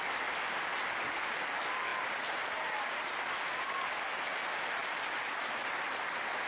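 Large crowd applauding steadily, welcoming the speakers onto the stage.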